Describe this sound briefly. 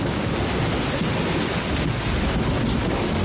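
Heavy tropical rain pouring down, a steady dense hiss with strong low-end rumble.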